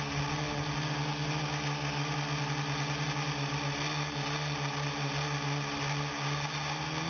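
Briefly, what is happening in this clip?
Quadcopter's electric motors and propellers heard from its onboard camera.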